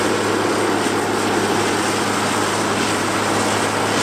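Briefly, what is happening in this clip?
1972 Deutz D 130 06 tractor's air-cooled six-cylinder diesel engine running steadily under load, powering a FOX 2310 forage harvester chopping straw. The engine note and the harvester's noise stay level and unbroken throughout.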